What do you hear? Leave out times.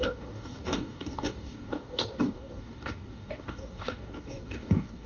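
Close-miked eating sounds: wet chewing, lip smacks and bites of curried chicken, rice and raw onion, coming as an irregular run of short clicks and crunches.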